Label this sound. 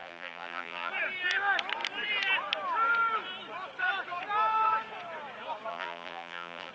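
voices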